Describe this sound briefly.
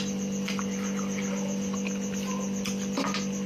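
A steady electrical hum, with a dozen short, sharp clicks and taps scattered through it from eating by hand out of a steel bowl.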